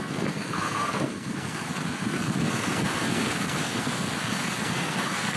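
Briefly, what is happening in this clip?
Wind rushing over the microphone of a skier moving downhill, mixed with skis sliding and scraping on packed snow; the noise swells and eases with speed.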